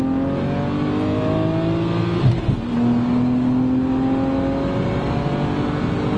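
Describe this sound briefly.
BMW 135i's N54 twin-turbo straight-six.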